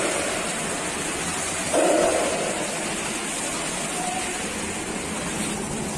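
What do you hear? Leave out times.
Steady rush of running water in an indoor thermal pool hall.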